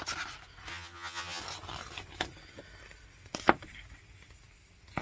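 Paper pages of a record booklet being handled and turned: soft rustling with a few short sharp clicks, the loudest about two-thirds of the way through.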